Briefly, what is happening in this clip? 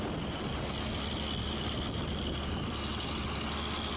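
Steady low engine drone of a coach bus driven close ahead and alongside, mixed with tyre and road noise.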